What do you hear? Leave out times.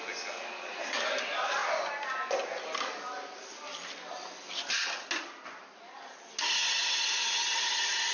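Ditting burr coffee grinder grinding a dose of coffee beans.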